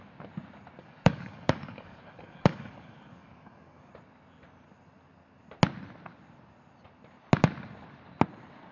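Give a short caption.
Aerial firework shells bursting.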